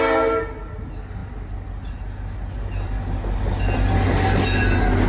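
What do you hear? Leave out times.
Short blast of a GP40P diesel locomotive's multi-chime Leslie air horn.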